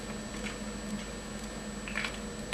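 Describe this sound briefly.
Marker pen drawing on a latex modelling balloon and hands handling it: faint, scattered squeaks and ticks.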